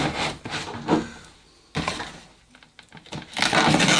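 Cardboard box being handled and turned over in the hands: a few faint knocks and rubs, a pause of near silence, then a louder stretch of cardboard scraping and rustling near the end.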